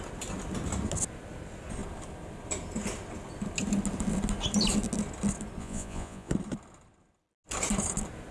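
Cockatiel's claws tapping and scraping on a wire cage-floor grate as it walks and shifts about, with a short chirp-like call about four and a half seconds in.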